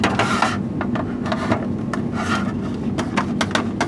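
Light clicks and scrapes of a screwdriver working at a screw in the metal side panel of a computer memory expansion unit, mixed with the hands handling its plastic-and-metal case; the clicks come in a quicker run near the end.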